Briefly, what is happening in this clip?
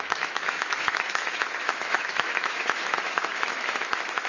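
Audience applauding.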